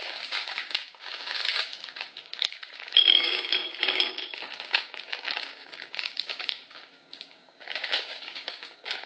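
Plastic snack wrapper crinkling and rustling as a pack of chocolate pretzel snacks is opened and the pretzels are poured onto a ceramic plate. The crinkling is loudest about three seconds in, with scattered small clicks later on.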